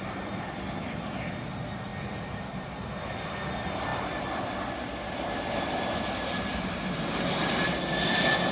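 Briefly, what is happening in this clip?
Boeing 747's four jet engines on landing approach, growing steadily louder as the jet draws near, with a thin high whine that slowly falls in pitch.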